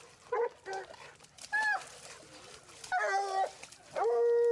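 Hound puppies baying at a hog: a string of short barks and yelps, then one long, drawn-out bay near the end.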